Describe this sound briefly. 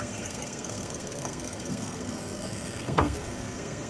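Steady rumble of a small fishing boat's motor idling.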